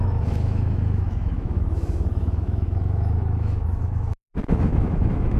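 TVS Apache 160 4V motorcycle's single-cylinder engine running steadily while riding, a constant low drone under a wash of road and wind noise. The sound cuts out completely for a split second about four and a half seconds in.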